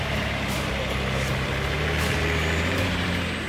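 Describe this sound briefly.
A 4WD's engine running steadily at low revs as the vehicle crawls slowly past along a rough track.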